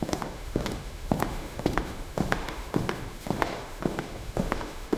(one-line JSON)
{"title": "Ecole d'Art de Saint-Nazaire, France - Intercours", "date": "2015-11-09 19:00:00", "description": "Prise sonore d'un élève marchant d'un cours à un autre à l'Ecole d'Art", "latitude": "47.27", "longitude": "-2.21", "altitude": "13", "timezone": "Europe/Paris"}